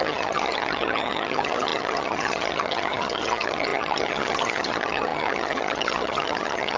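Running, bubbling water, a steady stream of small splashes and gurgles, fading out near the end.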